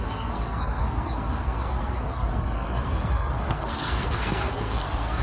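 Steady low outdoor background rumble. About two seconds in, a bird gives a quick run of about six short falling chirps, and a brief rustle of fabric follows about a second later as the mesh weigh sling is lifted.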